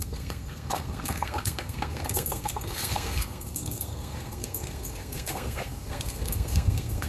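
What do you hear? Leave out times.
A husky playing on patio tiles: scattered light clicks and taps all through, with faint dog sounds.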